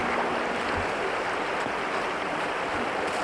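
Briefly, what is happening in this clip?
Steady rushing of flowing river water.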